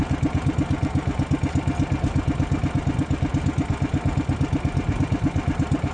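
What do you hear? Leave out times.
Small fishing-boat engine running steadily at an even speed, with a fast, regular chugging pulse.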